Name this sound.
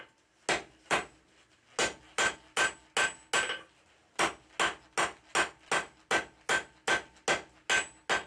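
hammer on anvil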